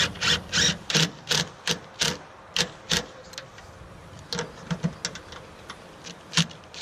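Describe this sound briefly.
Hand ratchet clicking in short runs as a socket on an extension bar turns a bracket bolt down onto an aluminium canopy's roof panel.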